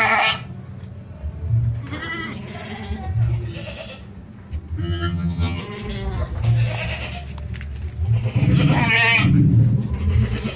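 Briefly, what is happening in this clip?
Goats bleating in loud, wavering calls.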